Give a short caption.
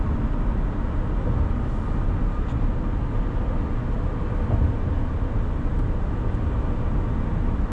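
A car cruising at freeway speed, heard from inside: a steady low rumble of road and engine noise.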